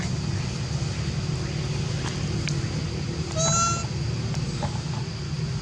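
One short, high-pitched squeal from a baby long-tailed macaque about three and a half seconds in, over a steady low rumble.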